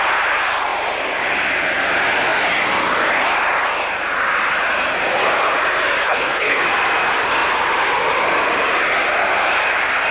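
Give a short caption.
Harrier jump jet's Rolls-Royce Pegasus engine at high thrust holding the jet in a hover and slow jet-borne flight: loud, steady jet noise with a slow swirling sweep rising and falling through it.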